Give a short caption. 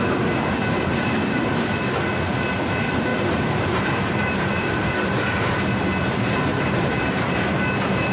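Coal train of loaded-style aluminium coal gondolas rolling steadily past.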